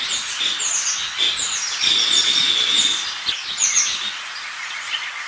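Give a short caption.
Small birds chirping continuously, many short high chirps in quick runs, over a steady hiss.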